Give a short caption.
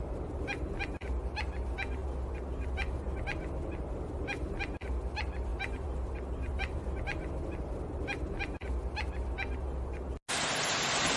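Gray-breasted mountain toucan calling: a long run of short call notes repeated in quick succession, over a low rumble.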